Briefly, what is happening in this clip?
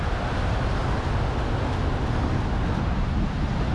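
Wind buffeting the microphone over the steady rush of North Sea surf breaking on a sandy beach.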